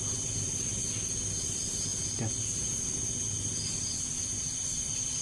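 Steady high-pitched chirring of insects in the background, with a single short click about two seconds in.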